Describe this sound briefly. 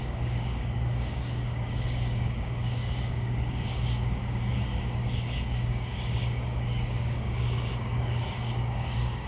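A steady low machine hum runs throughout, with faint, irregular high chirps above it.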